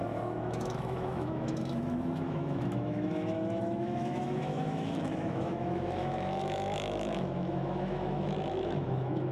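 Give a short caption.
Racing car engines rising and falling in pitch as cars brake and accelerate through the circuit, one after another, with a few short sharp clicks among them.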